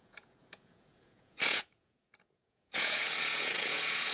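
Cordless power drill driving a screw into a wooden board: a short burst of the motor about one and a half seconds in, then a longer run of nearly two seconds from about three seconds in.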